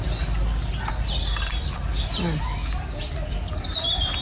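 Birds chirping outdoors, a few short whistled calls about a second in and again near the end, over a steady high-pitched tone and a low background rumble.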